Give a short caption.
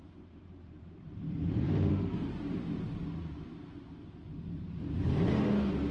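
GMC Sierra 1500 V8 exhaust, breathing through BBK shorty headers, idling steadily.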